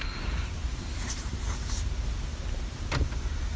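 Glove box lid of a 2016 Lexus RX 350 being shut: a soft swish near the start, then a single sharp latch click about two and a half seconds in, over a low steady hum.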